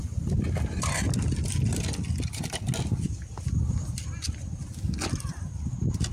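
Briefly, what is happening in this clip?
Scattered clicks and knocks of dry sticks being handled and pushed into a small open wood fire under a cooking pot.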